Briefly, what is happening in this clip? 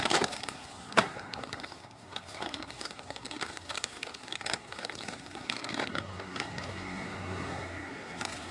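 Woven plastic shipping sack rustling and crackling as it is handled and worked down off a large bag of dry dog food, with a few sharp crinkles.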